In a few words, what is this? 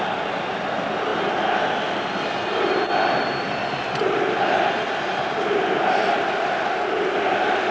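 crowd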